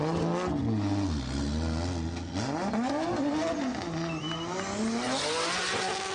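Drift car engine revving hard, its pitch sweeping up and down again and again. From about five seconds in the engine is held high while the tyres squeal and spin in a smoky drift.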